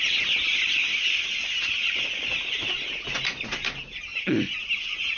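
Hundreds of eight-day-old broiler chicks peeping all at once in a crowded brooding house, as a steady, dense, high-pitched chorus. A few light clicks come about halfway through.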